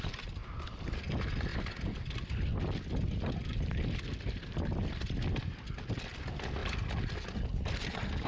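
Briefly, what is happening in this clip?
Downhill mountain bike descending a dry dirt trail at speed: tyres crunching over dirt and ruts, with constant rattling and knocking from the bike over bumps. Wind buffets the body-mounted camera's microphone as a heavy rumble underneath.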